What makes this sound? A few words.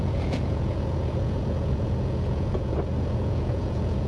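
machine hum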